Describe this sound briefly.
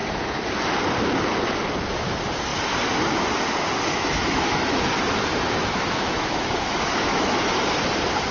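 Sea surf: small waves breaking and washing onto a sandy beach in a steady rush that gently swells and eases, with wind rumbling on the microphone.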